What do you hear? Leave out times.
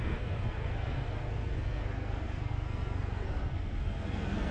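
Wind buffeting the microphone and road noise from a Honda PCX 150 scooter underway, its small single-cylinder engine running steadily underneath.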